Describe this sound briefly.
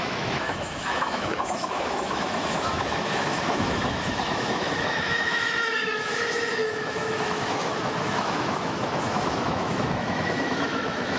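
Electric passenger train passing close by at speed.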